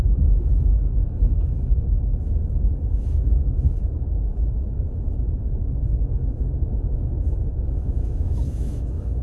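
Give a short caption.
Low, steady rumble of a car creeping along slowly, heard from inside the car, with a few faint clicks and taps.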